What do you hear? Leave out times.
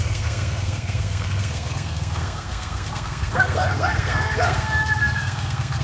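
A dog barking in short runs.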